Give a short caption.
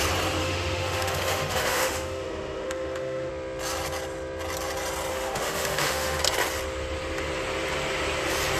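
Steady electrical hum from an LCD separator machine, with scraping and rubbing noises that swell several times as broken glass and polarizer residue are cleared off a phone screen.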